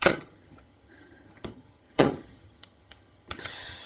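A few sharp clicks and knocks of makeup items being handled while an eyeshadow palette compact is picked up, the loudest about two seconds in, followed by a brief rustle near the end.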